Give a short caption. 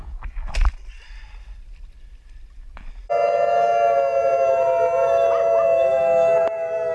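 Wind buffeting the microphone and a kayak paddle splashing in the sea, with a few loud splashes.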